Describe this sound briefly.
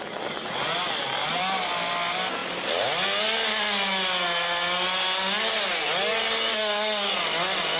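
Chainsaw cutting through a storm-felled tree trunk.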